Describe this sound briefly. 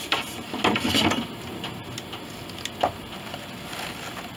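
Craft tools handled on a tabletop: a hot glue gun and scissors are moved and set down, giving scattered light ticks and clicks.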